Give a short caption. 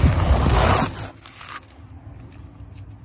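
Masking tape and paper being peeled off canvas tent fabric: crackling, tearing and crinkling with scattered clicks.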